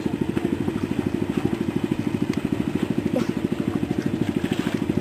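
A small engine running steadily at idle, an even low putter of about eight or nine beats a second.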